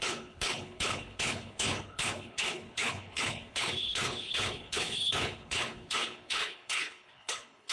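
Hammer blows on a steel rod held upright on a sewing machine's arm, driving the wheel bush fully home: a steady run of about two and a half strikes a second, each with a short metallic ring, stopping near the end.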